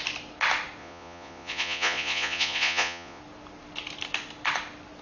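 Typing on a computer keyboard: short bursts of keystrokes with pauses between them, and one louder single keystroke about half a second in. A faint steady hum sits underneath.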